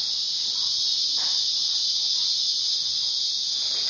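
Steady, high-pitched insect chorus, an unbroken shrill drone.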